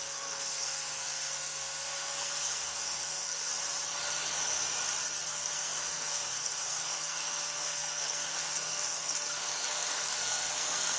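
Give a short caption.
Power tool running steadily under load against steel, cutting out an old rivet that joins the cross member to the car's frame.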